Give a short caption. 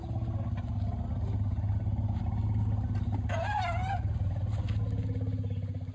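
Asian elephants rumbling in greeting.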